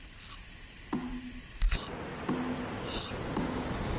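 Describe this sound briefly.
Whitewater kayaking on a river: first a quieter stretch of flat water with a few faint splashes and knocks.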